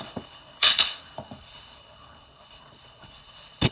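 A small handheld ink applicator dabbing and rubbing ink onto a sheet of paper on a tabletop. There are a few light taps, two sharper ones close together about a second in, and then faint rubbing.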